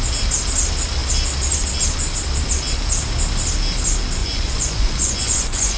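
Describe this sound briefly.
Insects stridulating.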